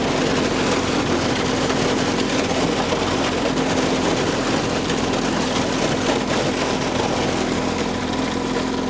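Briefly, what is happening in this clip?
Outboard motor running at a steady speed while the boat's hull breaks through thin skim ice on a lake, with a continuous crackling hiss of ice plates breaking and scraping along the hull.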